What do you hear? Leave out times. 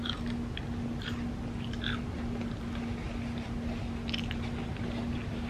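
Close-miked chewing of a soft hotteok (Korean sweet filled pancake) coated in melted chocolate.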